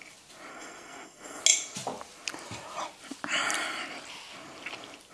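A spoon clinking and scraping in a jar of strawberry jam: a few sharp clicks, the strongest about one and a half seconds in, and a longer scrape about three and a half seconds in.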